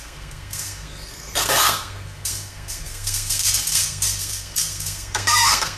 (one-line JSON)
{"title": "yard window - winter night, rain", "date": "2013-12-27 00:10:00", "latitude": "46.56", "longitude": "15.65", "altitude": "285", "timezone": "Europe/Ljubljana"}